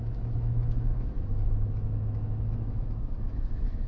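Pickup truck cab interior while driving and towing a loaded trailer: a steady low engine and road hum.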